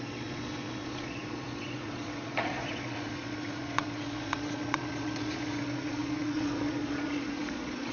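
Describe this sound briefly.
Room tone of a large hall with a steady low hum throughout.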